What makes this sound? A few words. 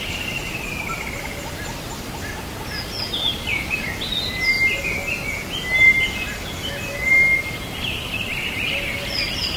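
birds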